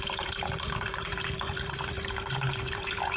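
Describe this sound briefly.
Coconut water pouring in a steady stream into a stainless steel pot of browned pork pieces, trickling and splashing.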